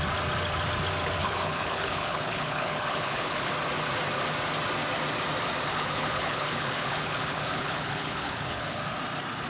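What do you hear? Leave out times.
Four-cylinder petrol engine with an LPG conversion running steadily, heard close up in the engine bay with the oil filler cap being opened for a blow-by check.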